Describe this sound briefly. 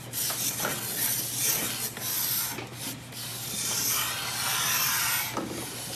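Pencil scratching across thick drawing paper in long, continuous sketching strokes.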